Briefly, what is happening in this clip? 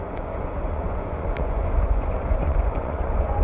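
Cabin noise of a moving car gathering speed.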